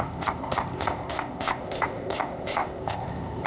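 Chef's knife slicing through an onion half and striking a plastic cutting board: quick, even cuts about three a second, a short pause, then one more cut near the end.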